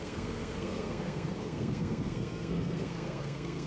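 A motor engine running steadily: a low hum with rumble, the hum settling into an even pitch a little over halfway through.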